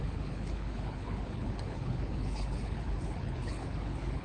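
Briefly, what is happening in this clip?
Steady city street traffic on a wet road: cars and double-decker buses running past, with a constant low engine rumble and tyre noise.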